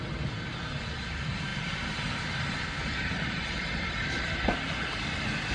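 Heritage railway passenger coaches rolling slowly along a platform: a steady rumble of wheels on rail that grows slowly louder as they come past, with a single sharp click about four and a half seconds in.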